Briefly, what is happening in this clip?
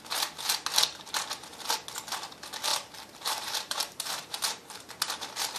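V-Cube 7 puzzle cube being turned rapidly by hand.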